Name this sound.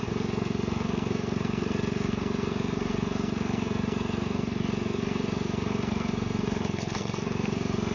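log splitter engine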